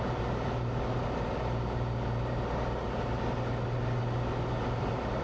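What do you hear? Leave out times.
Cessna 182's piston engine and propeller droning steadily at climb power just after takeoff.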